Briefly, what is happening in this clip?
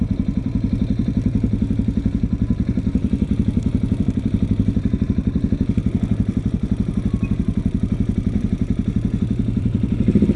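KTM 690 SMC's single-cylinder engine running with a steady low pulse as the bike rides along at low speed.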